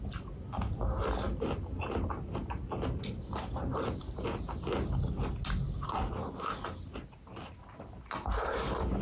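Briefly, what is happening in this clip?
Close-up eating sounds: crunchy bites and chewing of fresh cucumber slices and rice, with small wet clicks of fingers working the rice.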